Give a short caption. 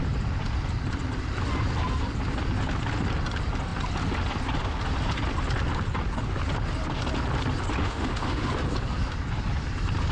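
Wind buffeting the microphone and a mountain bike's tyres and frame rattling over dirt and rock on a downhill run, steady and loud.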